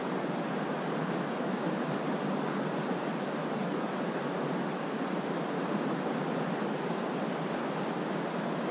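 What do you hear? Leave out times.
Steady rush of a shallow, fast-flowing trout stream's current, an even, unbroken wash of water noise.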